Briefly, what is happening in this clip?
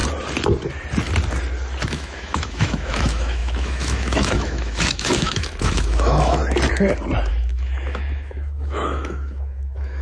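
Footsteps and brush crackling as a man hikes through forest undergrowth, with heavy breathing.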